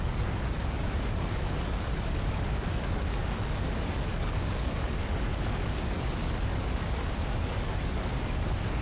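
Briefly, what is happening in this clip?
Steady rain, an even, unbroken hiss with much of its weight low down. No single drops or thunder claps stand out.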